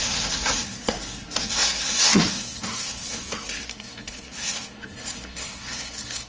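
Soft rustling and scraping noises with a few light clicks, and one thump about two and a half seconds in, the loudest sound.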